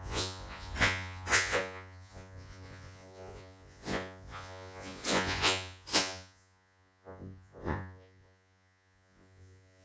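Tools and parts being handled in a workshop: about ten scattered sharp clicks and knocks, the loudest near a second in and near six seconds in.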